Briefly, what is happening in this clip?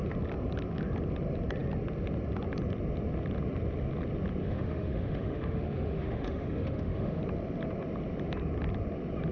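Steady roar of a river waterfall and its rapids, a dense low rush with wind buffeting the microphone.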